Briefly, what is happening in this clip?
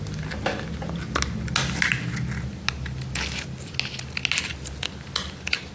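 Wet, sticky slime crackling and clicking as it is pressed into the makeup palette of a plastic compact and pulled back out.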